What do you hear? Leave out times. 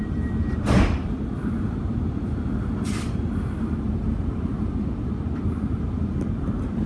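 Steady low rumble inside a suburban electric train carriage.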